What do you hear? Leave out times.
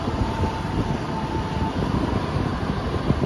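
Riding noise from a motorcycle moving through city traffic: steady wind rumble on the microphone, with road and traffic sound underneath.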